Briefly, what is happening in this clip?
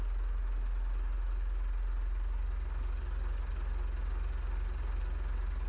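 Renault 70-34 tractor's Perkins diesel engine idling steadily on its first run after a clutch replacement.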